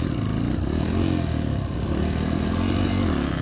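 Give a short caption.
Honda CRF230's single-cylinder four-stroke engine revving up and down as the dirt bike is ridden off-road, its pitch rising and falling constantly with the throttle.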